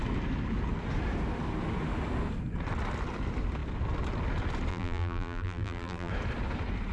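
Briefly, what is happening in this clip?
Loud, steady wind buffeting on the microphone of a mountain bike rider's action camera, mixed with the rumble of the bike's tyres on a rough downhill trail. The noise dips for an instant a few times.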